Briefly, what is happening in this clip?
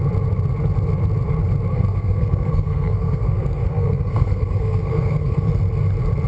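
Steady low rumble of wind on the microphone and tyre noise on tarmac, picked up by a camera mounted on a road bike's handlebars while riding along at speed.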